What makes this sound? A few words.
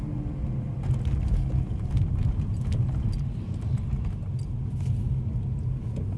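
car engine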